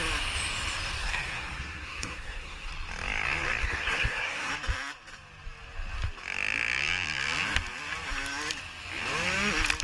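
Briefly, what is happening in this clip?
Yamaha YZ250 two-stroke motocross engine racing, revving up in repeated rising sweeps and dropping off between them as the rider shifts and backs off, with occasional sharp knocks from the bike over bumps.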